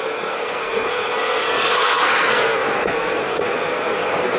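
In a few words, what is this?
scooter engine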